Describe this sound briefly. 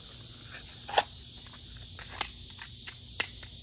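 Steady high-pitched chorus of insects.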